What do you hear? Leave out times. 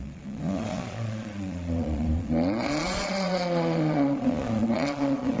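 Mazda 3's four-cylinder engine revved in repeated blips through a stainless steel cat-back valvetronic exhaust with dual tailpipes.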